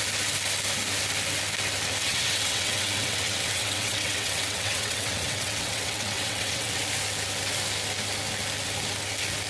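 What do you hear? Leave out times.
Onions and flour sizzling in a non-stick frying pan as milk is stirred in with a spatula, with a few faint clicks. The sizzle gradually fades. A steady low hum sits underneath.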